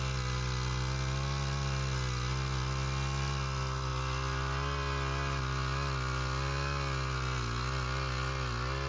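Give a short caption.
Small engine running steadily.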